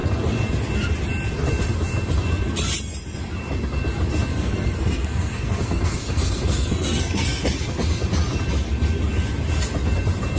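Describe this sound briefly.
Freight train cars, mostly loaded tank cars, rolling past at close range: a steady low rumble of steel wheels on rail with a clickety-clack over the rail joints.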